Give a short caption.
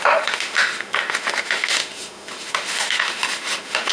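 A packet of dry seasoning mix crinkling and crackling in the hand as it is squeezed and shaken to empty the powder into a glass measuring cup. The crinkles come as irregular sharp clicks.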